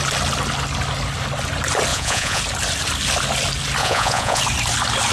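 Garden hose spraying a steady stream of water into a plastic kiddie pool, a continuous hissing splash. A few sharper splashes break through, the clearest about one and a half seconds in, as a dog stands in the water.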